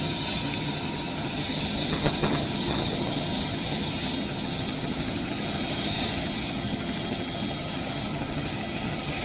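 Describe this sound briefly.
Helicopter running steadily on the pad before lift-off: its engine and turning main rotor make a continuous noise.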